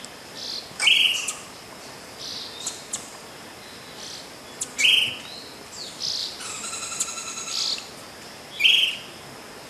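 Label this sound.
flycatcher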